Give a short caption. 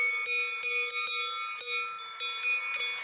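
Many metal sheep bells clanking and jangling irregularly as the flock moves.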